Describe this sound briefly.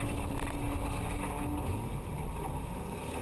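Drift car's engine running as the car drives, its pitch rising and falling with the throttle.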